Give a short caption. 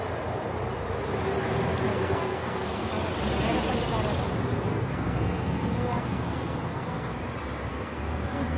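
Street traffic with diesel city buses running close by at a bus stop, a bus engine running steadily low down.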